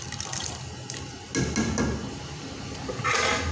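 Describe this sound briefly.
Boiled chickpeas being tipped into a pot of boiling masala gravy.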